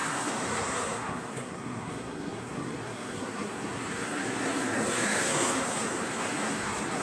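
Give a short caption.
Highway traffic passing close by: several vehicles rise and fade one after another.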